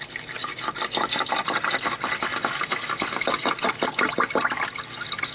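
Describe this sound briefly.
Water poured from a plastic bottle into a small metal rice-cooker pot of glutinous rice, splashing and trickling onto the grains: adding the cooking water.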